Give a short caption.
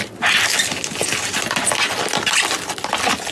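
Hands squeezing and pressing slime, making rapid runs of sticky clicking and crackling pops.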